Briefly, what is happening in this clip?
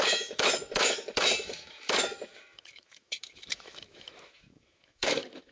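1911 pistol firing.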